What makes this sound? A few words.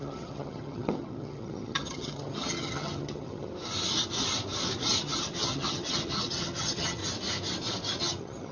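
knife sharpening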